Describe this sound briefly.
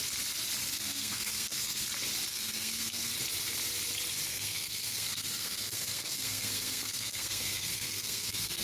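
Whole fish shallow-frying in hot oil in a wok: a steady sizzling hiss with small scattered pops.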